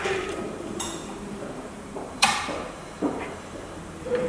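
Handling noise from a plastic instrument housing being tilted and cable plugs being fitted into its side sockets: a few separate knocks and clicks, the sharpest about halfway through.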